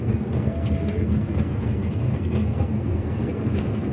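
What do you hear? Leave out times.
A small joy-ride train running along its track, heard from on board: a steady low rumble with occasional light clicks from the wheels.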